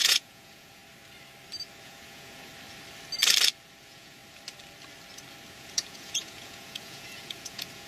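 Camera shutter firing two short rapid bursts, one right at the start and another about three and a half seconds later, over a steady background hiss. Scattered faint ticks follow in the second half.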